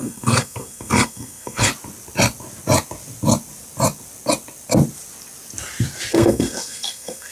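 Large tailor's scissors cutting through coat-sleeve fabric on a table, a steady run of snips about one every half second, the loudest near the end.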